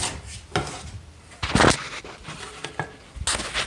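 Handling noise from a phone being picked up and moved: a string of rubs and bumps against its microphone, the loudest a little under two seconds in.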